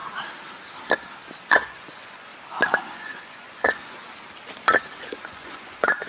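Short cut log sections clattering down in a heap, then set one at a time onto a stacked log pile: sharp wood-on-wood knocks about once a second.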